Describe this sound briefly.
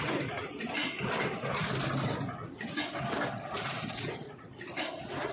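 Automatic pet-food weighing and packing machine running, with dense, irregular clattering and clicking from its mechanisms.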